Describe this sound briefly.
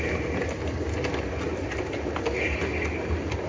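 O gauge model tank locomotive and its coaches running along the track: a steady low rumble of motor and wheels with scattered faint clicks over the rail joints.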